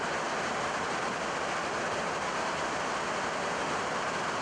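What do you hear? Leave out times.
Steady rushing noise inside an Airbus A320 cockpit in flight: airflow over the nose and windscreen mixed with the air-conditioning, even and unchanging.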